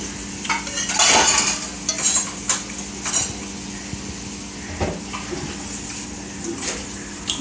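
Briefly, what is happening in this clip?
Dishes and cutlery clattering at a kitchen sink as dishes are washed, in scattered clinks and knocks with a few louder clatters, over a faint steady hum.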